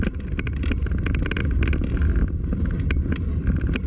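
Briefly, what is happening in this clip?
Ride noise from a camera carried along a rough dirt forest track: a steady low rumble of wind buffeting the microphone, with constant rattling and knocking as the mount jolts over the bumpy ground.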